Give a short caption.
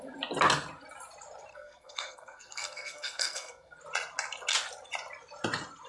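Red chili spice paste thinned with water simmering in a metal wok, faintly bubbling and popping, with occasional sharp clicks and a few louder knocks.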